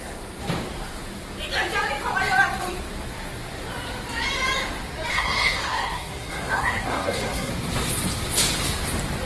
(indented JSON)
{
  "title": "Nanshijiao, New Taipei City - soundwalk",
  "date": "2012-09-29 14:09:00",
  "description": "walking in the Traditional Market, Waiting for the train, Sony PCM D50 + Soundman OKM II",
  "latitude": "24.99",
  "longitude": "121.51",
  "altitude": "15",
  "timezone": "Asia/Taipei"
}